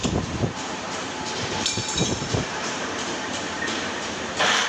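Metalworking machinery in an aluminium scaffolding workshop running: a steady mechanical din with clattering. There is a short metallic burst about two seconds in and a brief loud burst near the end.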